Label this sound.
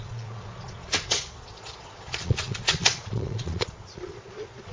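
airsoft rifle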